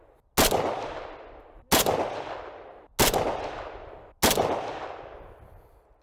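Kalashnikov-pattern rifle firing four single aimed shots about a second and a quarter apart, each sharp crack followed by a long fading echo.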